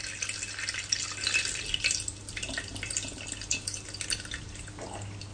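Bottled lime juice poured from a small glass bottle into a stainless steel pot holding lime peels: a steady, splashing trickle.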